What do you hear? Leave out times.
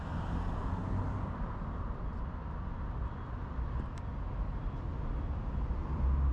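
Street traffic.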